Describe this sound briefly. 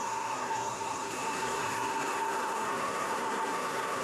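Turbine noise of a C-17 Globemaster III on the ramp.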